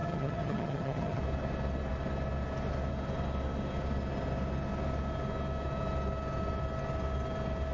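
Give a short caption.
Helicopter noise heard from inside the cabin: a steady turbine whine of two high tones over a dense low rotor rumble, as the helicopter climbs after takeoff.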